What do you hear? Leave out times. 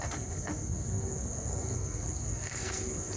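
Insects trilling steadily at a high pitch.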